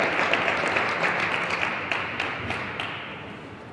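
Audience applause after a point in a table tennis match, the clapping dying away over about three seconds.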